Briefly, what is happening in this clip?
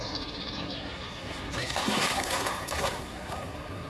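Riverbank ambience: a steady low wash of background noise with songbirds trilling now and then. Short barking calls come in bouts of two or three several times, at a distance.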